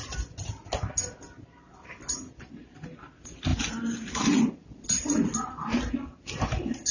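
Irregular clinks, clatters and scrapes of a sandwich toaster, a knife and a ceramic plate being handled as toasted sandwiches are lifted out onto the plate. The sharpest clatters come a little past the middle and again near the end.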